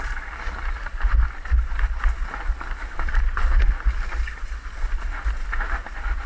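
Mountain bike rolling over a rough dirt trail: tyre noise, the bike rattling and knocking over bumps, with wind rumbling on the bike-mounted microphone. The sharpest knocks come about a second and a half and one and a half seconds in.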